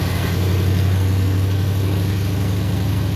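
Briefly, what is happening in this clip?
1995 GMC Sonoma's engine running at idle on its first start after sitting.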